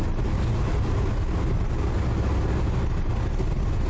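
Steady low rumble of engine and road noise inside the cabin of a Daewoo Rezzo LPG minivan driving along the road.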